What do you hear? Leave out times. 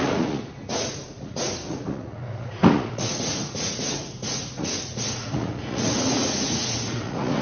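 Paint spraying in bursts of hissing spray: several short bursts in quick succession.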